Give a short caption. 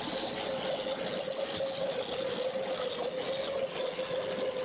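DYK electric angle grinder running with a steady whine.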